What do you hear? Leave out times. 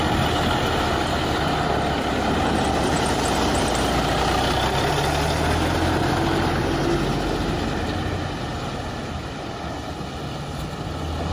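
Versatile 875 four-wheel-drive tractor's Cummins six-cylinder diesel running steadily as the tractor drives around.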